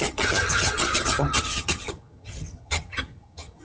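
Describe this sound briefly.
A deck of tarot cards being shuffled by hand.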